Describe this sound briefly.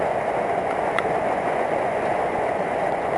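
Steady rain falling during a night thunderstorm, with scattered drops ticking nearby.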